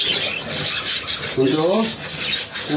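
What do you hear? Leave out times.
A flock of budgerigars chattering and warbling without a break, a dense stream of fast, scratchy high twitters.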